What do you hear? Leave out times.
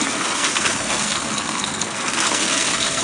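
Shark upright vacuum cleaner running on carpet, its motor holding a steady whine while it sucks up a pile of dry debris. Scattered clicks and rattles of bits being drawn into the canister sound over it.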